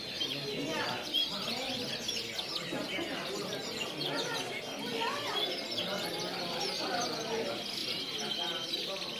pet shop birds in Madrid Spain
recording made in a pet shop of birds in Madrid Spain